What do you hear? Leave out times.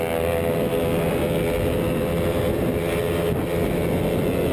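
Small motorcycle engine running hard at speed, recorded onboard, its pitch slowly rising and falling with the throttle, over a steady rush of wind on the microphone.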